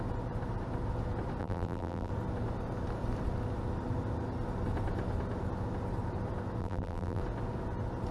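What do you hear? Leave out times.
Steady engine and road noise of a vehicle driving, heard from inside the cab, with a steady hum running through it.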